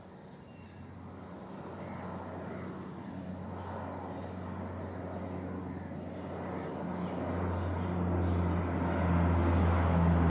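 Lockheed C-130 Hercules, a four-engine turboprop transport on Allison T56 engines, flying low overhead. It makes a steady, low propeller drone that grows louder as the aircraft approaches and is loudest near the end.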